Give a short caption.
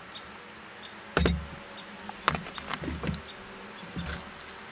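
Red onion being sliced and handled on a plastic mandoline over a cutting board.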